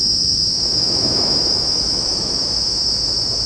Koh Phayam, Thailand - Evening recording outside the bungalow
Beach, cicadas, barking dog, very very relaxed
Ranong, Thailand